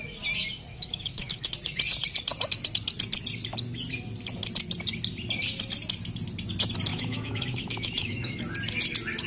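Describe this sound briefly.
Male Fischer's lovebird singing the long, unbroken 'konslet' chatter of a male in breeding condition: runs of very fast, high clicking trills one after another.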